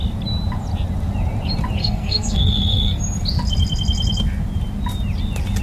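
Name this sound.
wild turkey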